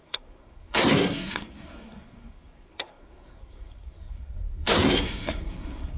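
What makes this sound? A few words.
rifle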